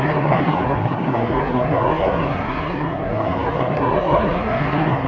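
Steady rushing wind noise, with faint tones that slowly rise and fall in pitch.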